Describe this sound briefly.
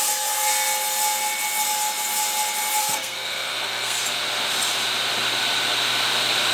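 Table saw blade cutting a square-shoulder tenon on a turned wooden part as a Tenonizer tenon cutter rotates the part against the blade: a steady sawing, rubbing sound with two steady tones.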